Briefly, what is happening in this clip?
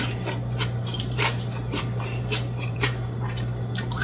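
Close-miked mukbang eating sounds: chewing black mussels, with many short, sharp mouth and shell clicks as a mussel is pried open by hand.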